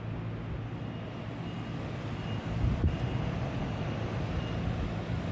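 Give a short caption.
Steady road traffic heard from high above a busy road.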